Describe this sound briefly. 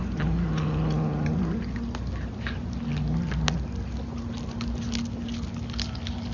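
Cat chewing and biting into a raw fish, with irregular sharp crunching clicks.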